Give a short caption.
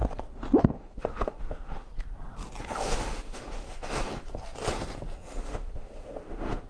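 Close-up biting and crunching of soft frozen foam ice: a dense run of crisp crackles and crunches.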